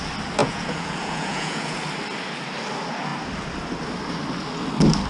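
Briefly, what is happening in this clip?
An old steel refrigerator being tipped and manhandled, its spring-loaded door swinging open.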